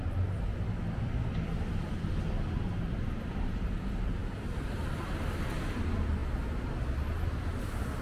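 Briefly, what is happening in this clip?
City street traffic.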